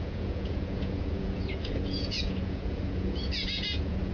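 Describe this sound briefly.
Small songbirds calling: short high chirps.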